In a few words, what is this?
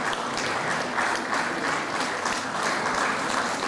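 audience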